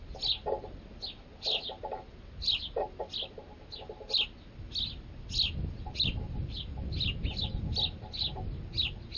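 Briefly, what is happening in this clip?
Sparrows chirping.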